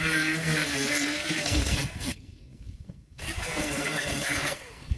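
Power sander running on weatherboards: a steady motor hum with the grinding of the sanding pad. It drops away abruptly for about a second midway and again briefly near the end.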